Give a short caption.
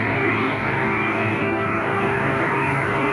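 Tractor-powered straw chopper running: the tractor engine and the PTO-driven chopper's rotor and blower make a loud, steady mechanical drone.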